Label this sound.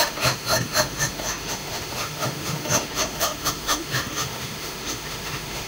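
paintbrush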